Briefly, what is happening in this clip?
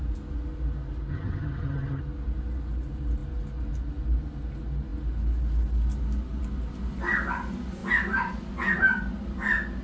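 A cat eating wet food from a steel bowl.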